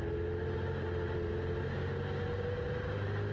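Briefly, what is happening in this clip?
A street stock race car's engine running at racing speed on a dirt track, heard loud from inside the cockpit.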